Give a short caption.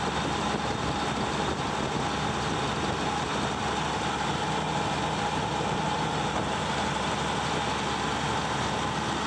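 Caterpillar diesel engine of a Sullivan 750 portable air compressor running steadily, a loud, even drone.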